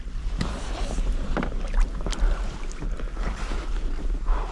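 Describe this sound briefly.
Kayak paddle strokes: the blade dipping and splashing through the water and dripping, with a few sharp knocks of the paddle against the hull.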